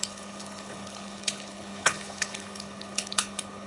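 An egg deep-frying in hot oil in a wok, sizzling steadily with frequent sharp pops and crackles.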